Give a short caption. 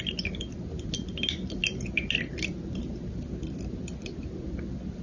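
Water poured in a thin stream into a small glass beaker: a faint trickle with small splashes.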